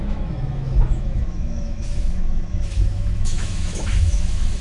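Cabin sound of a MAN NL243 CNG city bus under way: a steady low rumble of the engine and the road, with a few sharp rattles about three and a half seconds in.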